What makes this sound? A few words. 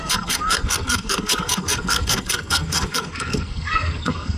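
ratchet wrench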